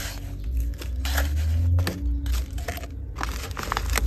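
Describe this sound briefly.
Small metal garden trowel digging into and scooping medium-grade building sand, a series of irregular gritty scrapes and crunches as the blade cuts the pile and sand drops into a plastic tray, over a steady low rumble.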